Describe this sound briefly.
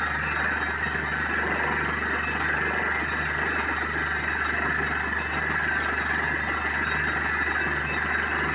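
Borewell drilling rig running steadily while a strong flow of water gushes out of the bore around the drill pipe: a loud, even hiss of spraying water and air over the low drone of the rig's engine.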